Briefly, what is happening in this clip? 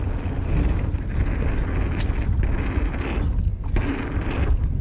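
A mountain bike ride down a dirt flow trail: steady wind buffeting on the microphone, with tyres rolling over the dirt and frequent sharp clicks and knocks as the bike rattles over bumps, berms and rollers.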